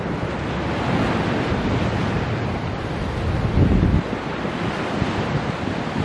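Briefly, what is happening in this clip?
Gulf of Mexico surf washing and breaking on the beach, a steady rushing hiss, with wind buffeting the microphone in low gusts.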